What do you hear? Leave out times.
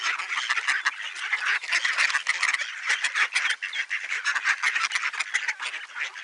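A large flock of mallard ducks calling all at once: a continuous jumble of overlapping quacks and chatter with no break.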